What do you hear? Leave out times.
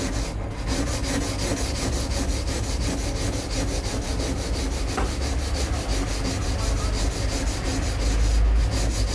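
Steel woodblock carving knife being honed on a 1000-grit diamond stone: continuous back-and-forth rubbing strokes of the blade on the diamond plate, with two brief breaks. The edge is being touched up rather than reshaped.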